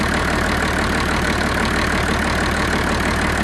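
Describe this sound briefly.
Perkins Sabre M215 six-cylinder turbocharged marine diesel idling steadily.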